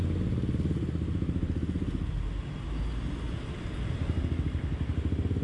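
An engine running at idle close by, a low, even, rapid pulsing.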